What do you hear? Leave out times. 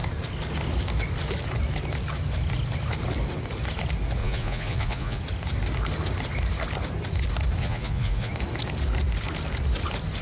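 Light water sloshing and trickling around a fishing kayak, with scattered small clicks and a few sharper ticks from handling the rod and reel, over a steady faint high-pitched whine.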